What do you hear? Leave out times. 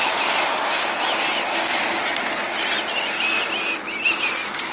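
Birds calling with short, repeated chirps over a steady outdoor background hiss.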